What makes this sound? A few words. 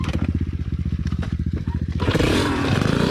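motorcycle engine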